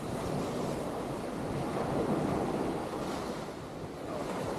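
Rough sea surf breaking and washing on the shore, swelling towards the middle and easing off about three and a half seconds in, with wind buffeting the microphone.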